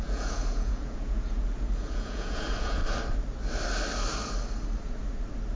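A man's faint breathing: a few slow, soft breaths through the nose, over a low steady hum.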